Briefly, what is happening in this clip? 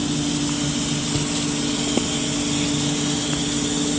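Steady hiss of background room noise with a few faint clicks.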